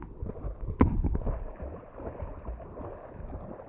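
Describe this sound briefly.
Seawater sloshing and gurgling around a camera bobbing half-submerged at the surface, in uneven surges and splashes.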